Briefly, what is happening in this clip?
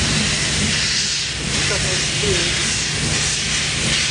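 Narrow-gauge 2-10-2 tank steam locomotive hissing loudly as steam blasts from its open cylinder drain cocks, in uneven surges over a steady low hum.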